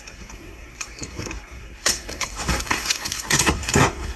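Handling sounds as a dog is lifted down out of a rooftop tent: rustling tent fabric and scattered light clinks, a sharp knock a little past one and a half seconds in, then a cluster of louder rustles and knocks near the end.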